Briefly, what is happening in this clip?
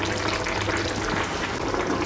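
Tomato sauce with minced meat and peppers simmering in a frying pan: a steady bubbling with many small pops.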